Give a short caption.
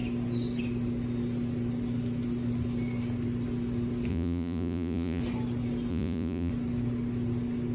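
A steady low machine-like hum that does not change.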